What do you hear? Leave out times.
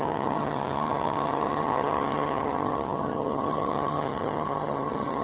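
Chairlift station machinery running with a steady hum and a thin constant whine.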